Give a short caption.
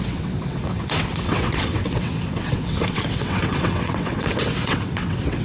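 Clear plastic packaging crinkling and rustling as hands handle a fabric tote bag and its straps, with a few sharp clicks along the way.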